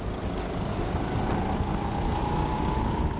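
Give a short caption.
Racing go-kart heard on board at speed.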